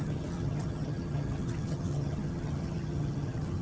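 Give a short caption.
Steady low rumble inside the cabin of an Airbus A380 taxiing after landing.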